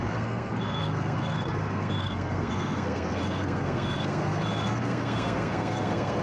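Heavy tanker lorry driving at highway speed: a loud, steady rumble of engine, tyres and wind. From about half a second in, a short high beep repeats a little under twice a second, like a cab warning or indicator beeper.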